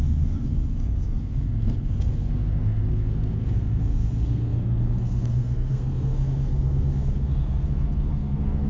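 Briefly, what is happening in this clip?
Renault Clio Symbol's engine and road noise heard from inside the cabin while driving: a steady low drone.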